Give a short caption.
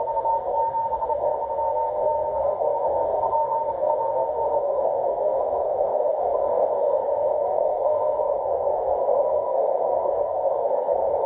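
Kenwood shortwave transceiver receiving CW on the 10-metre band: a steady hiss of band noise through a narrow filter, with a weak Morse code tone from the V73D DXpedition station fading in and out of the noise.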